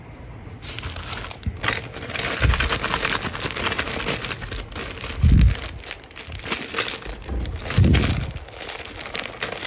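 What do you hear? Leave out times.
Clear plastic packaging crinkling and tearing in bursts as it is pulled open by hand, with a few thumps as items are handled.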